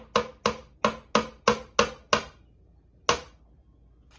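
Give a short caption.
Claw hammer tapping a small nail into a wooden board cushioned on a folded towel.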